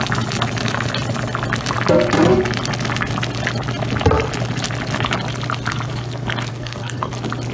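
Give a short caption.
Thick black bean soup simmering in an uncovered pot, bubbling and popping, over a steady low hum.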